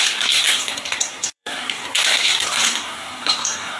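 A plastic spice-mix packet crinkling and crackling in two bursts of quick sharp clicks as it is shaken and tipped, pouring powder into a steel bowl of water.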